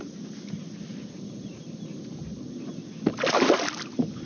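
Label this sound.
fish splashing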